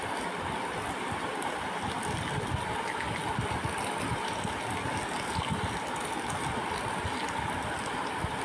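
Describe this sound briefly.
Milk being poured onto a plate of vermicelli and grated coconut, over a steady background hum.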